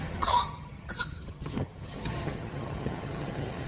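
A baby's short coughs: one loud burst about half a second in, then a few smaller ones. A steady low hum runs underneath, and a low rumble comes in near the end.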